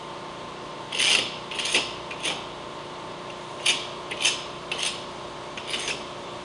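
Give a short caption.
A hand pull scraper scraping dried glue squeeze-out off the seams of a glued-up hardwood cutting board.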